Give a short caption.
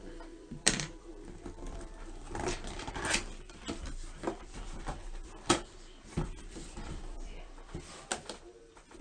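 Cardboard box being handled and opened: scattered taps, scrapes and rustles of cardboard, with a few sharper clicks.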